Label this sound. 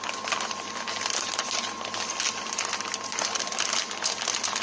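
plastic packaging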